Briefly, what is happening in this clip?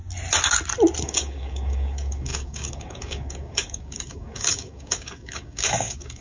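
Plastic magnetic building tiles clicking and clacking as they are handled and snapped onto a tile structure, a few sharp clicks spread out with pauses between them.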